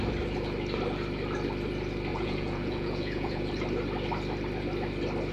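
Aquarium water bubbling and trickling from air-driven sponge filters, over a steady low hum.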